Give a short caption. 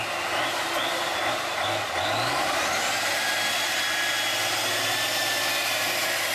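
Tatra 813 8x8 trial truck's engine revving hard under load on a muddy climb. It comes in two long pushes, each with a whine that rises, holds and falls away.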